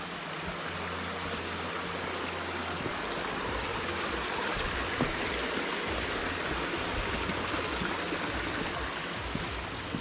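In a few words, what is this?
stream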